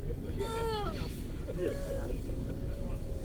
Unnamed Road, Louth, UK - grey seals soundscape ...
grey seals soundscape ... mainly females and pups ... parabolic ... bird calls from ... skylark ... chaffinch ... mipit ... starling ... linnet ... crow ... pied wagtail ... all sorts of background noise ...